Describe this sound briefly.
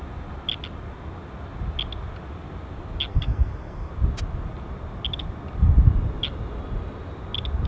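Wind buffeting the microphone in uneven gusts of low rumble, under the faint steady whine of the Boeing 757's jet engines on final approach, slowly dropping in pitch.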